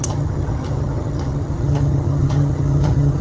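Computer mouse clicking: a pair of sharp clicks near the start and another pair near the end. Under them run faint even ticks about twice a second, a steady low hum, and a low rumble that swells in the second half.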